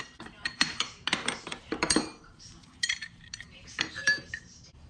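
Metal hand tools and loose bolts clinking and clanking irregularly as parts are unbolted, with a few sharp, ringing clinks, the loudest in the first half.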